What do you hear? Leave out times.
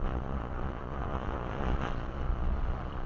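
Strong wind buffeting the microphone, with choppy water lapping and sloshing close by.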